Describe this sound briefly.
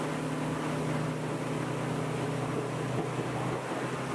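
Mercury 225 outboard running a 23-foot aluminium boat at planing speed, heard from inside the pilothouse, with water rushing along the hull under the engine note.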